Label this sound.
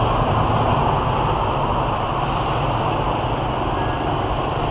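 road traffic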